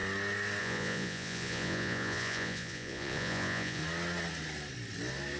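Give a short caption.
ATV engine revving up and down over and over.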